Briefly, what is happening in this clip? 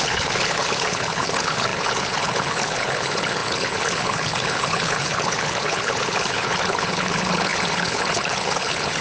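Steady rush of water trickling through a small, weedy irrigation channel.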